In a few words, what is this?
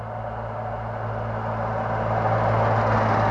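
diesel train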